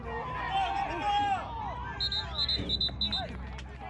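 Sideline spectators shouting and calling out during a youth football play, with raised, drawn-out voices. Just past the middle, a quick run of about six short, high-pitched beeps sounds over the voices.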